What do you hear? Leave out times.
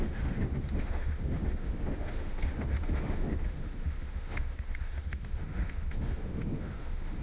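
Wind buffeting a helmet-mounted camera's microphone over the rumble of mountain bike tyres on a rough dirt trail, with frequent small rattles and knocks from the bike over the bumps.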